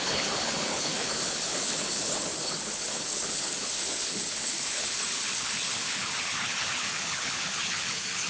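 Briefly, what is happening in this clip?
Steady hissing throughout, like steam escaping.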